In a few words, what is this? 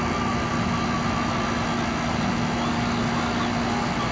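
background hum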